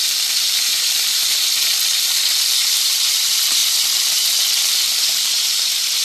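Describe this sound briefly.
Chicken thighs frying in hot grease in a stainless steel skillet.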